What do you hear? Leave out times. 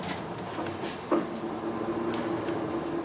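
Cabin running noise of a Hino Blue Ribbon II diesel city bus moving slowly, a steady engine and drivetrain hum with a held tone.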